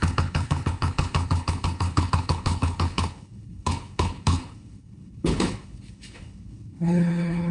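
Spoon stirring and scraping a thick, mash-like mixture in a Moulinex Cookeo's metal inner pot: a fast, even beat of about nine strokes a second for some four seconds, then a few separate knocks of the spoon. Near the end a man starts humming.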